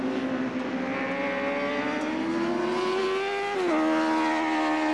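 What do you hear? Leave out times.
Several sportbike engines running hard on a road-racing circuit, their pitch climbing under acceleration and dropping sharply at each gear change, with bikes overlapping as they pass.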